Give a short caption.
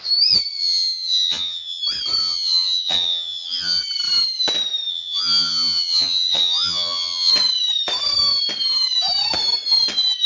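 Fireworks firing in quick succession: a string of whistling shots, each whistle falling in pitch, over sharp bangs and crackling.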